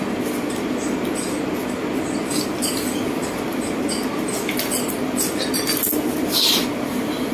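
A macaque sipping water through a plastic straw: faint small clicks and a brief hissing slurp about six seconds in, over a low steady room hum.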